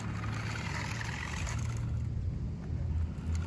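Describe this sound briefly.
WPL D12 RC pickup truck driving: its small electric motor and gears whirring, with the tyres crunching and scraping over gritty concrete and gravel in stretches that come and go.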